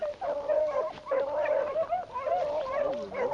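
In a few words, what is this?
beagle pack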